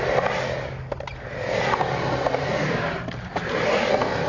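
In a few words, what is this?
skateboard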